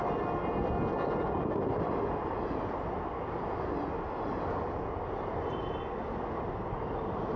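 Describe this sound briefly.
Indian Railways passenger coaches rushing past at speed: a steady, loud rumble and rattle of wheels on rail.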